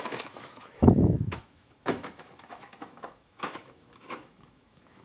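Trading cards and pack wrappers handled on a wooden table: scattered clicks and light rustles, with one louder, low thump about a second in.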